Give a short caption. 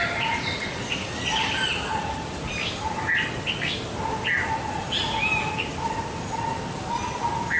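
Several wild birds singing at once in a mixed chorus of chirps, trills and whistled phrases.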